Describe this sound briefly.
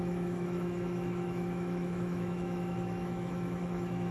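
Mori Seiki NH4000 DCG horizontal machining centre running under power: a steady mechanical hum with a strong low tone and its overtones.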